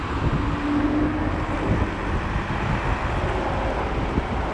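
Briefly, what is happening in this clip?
Steady road and traffic noise, with wind rumbling on the microphone of a rider moving along on an electric unicycle.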